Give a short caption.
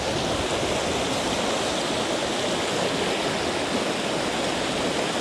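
A shallow river rushing steadily over a small rocky rapid, white water splashing between boulders.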